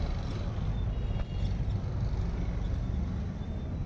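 Busy street traffic, with motor scooters and cars passing close by, heard as a steady low rumble. A single short click comes about one and a half seconds in.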